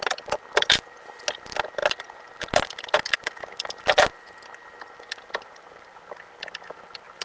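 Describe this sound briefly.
Handling noise from an AMB router spindle being turned over in the hands and set down on a plywood board: scattered sharp clicks and knocks of its housing.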